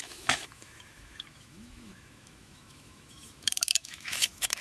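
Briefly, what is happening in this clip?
Peel-off plastic lid being pulled off a cup of packaged ice, a dense run of crinkling and crackling, with the ice shifting in the cup.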